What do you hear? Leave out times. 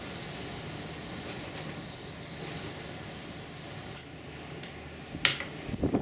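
Strong gusty wind blowing across the microphone in a rushing noise.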